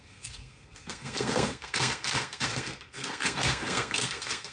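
Paper being handled and rustled on a tabletop: a string of short, dry rustles and scrapes, a few each second.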